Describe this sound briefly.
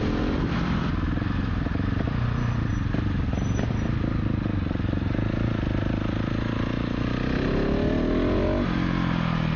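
KTM 690 SMC R's single-cylinder four-stroke engine through a full LeoVince exhaust, ridden hard along a winding road. Its pitch climbs steeply several times under acceleration and drops back between, as the rider opens the throttle out of bends and rolls off for the next.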